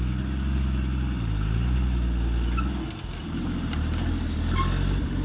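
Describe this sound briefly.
Jeep CJ5 engine pulling under load as the Jeep climbs out of a creek bed up a slope, engine speed rising and falling.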